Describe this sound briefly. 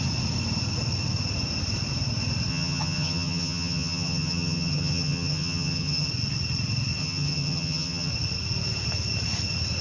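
Steady outdoor background noise: a low rumble under a constant high-pitched whine, with no distinct calls or knocks.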